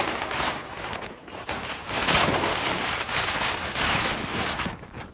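Loud rushing noise of wind and moving floodwater around a rescue boat, swelling and fading, and dropping lower about four and a half seconds in.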